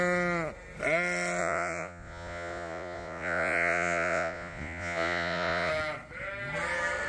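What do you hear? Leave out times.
A flock of Suffolk sheep and lambs bleating.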